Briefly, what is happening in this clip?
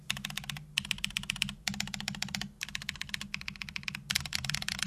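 Fast, continuous typing on a Jalter60 prototype 60% custom mechanical keyboard fitted with stock KNC Keys Green Jacket tactile switches and NicePBT PBT keycaps.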